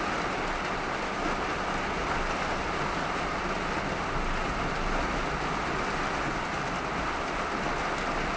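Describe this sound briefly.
Heavy rain and car tyres on a flooded road, heard as one steady hiss while driving through a downpour.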